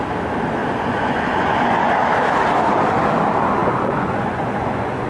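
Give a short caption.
Steady rail-yard and traffic noise.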